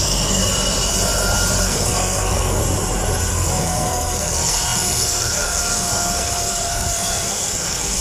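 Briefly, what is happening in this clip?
Air ambulance helicopter running on the ground with its rotor turning: a steady turbine hiss and whine with rotor noise.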